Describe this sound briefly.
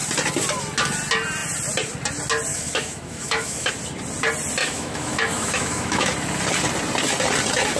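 Metal utensils clanking and scraping against a pan at irregular moments throughout, over a steady frying hiss, as rice is stirred and cooked.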